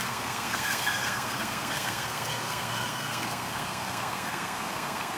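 Traxxas TRX-4 Sport RC rock crawler driving through a shallow rocky creek: the whine of its electric motor and gears, wavering in pitch with the throttle, over the splash and rush of water around its tires and the running stream.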